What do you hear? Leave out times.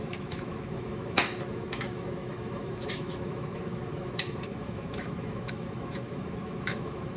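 Pot of stew simmering on an induction cooktop with a steady electrical hum.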